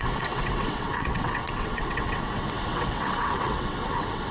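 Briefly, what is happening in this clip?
Automotive paint spray gun hissing steadily while a control coat of metallic basecoat is sprayed.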